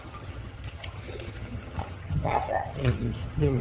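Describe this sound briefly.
Domestic pigeons cooing.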